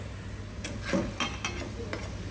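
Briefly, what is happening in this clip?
Metal ladle and wooden spoon stirring broth in a wooden tub.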